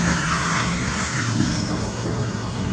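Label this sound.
vehicle engine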